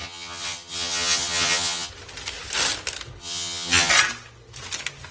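Paper and a plastic bag crinkling and rustling as they are handled, in irregular crisp rustles, loudest about four seconds in.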